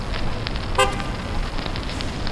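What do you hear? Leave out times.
City street ambience.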